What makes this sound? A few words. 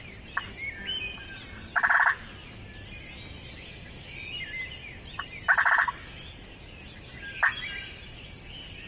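turkey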